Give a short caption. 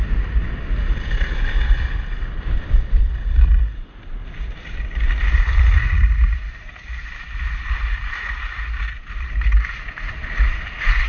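Wind buffeting a head-mounted action camera's microphone while skiing downhill, over a steady hiss of skis sliding on packed snow.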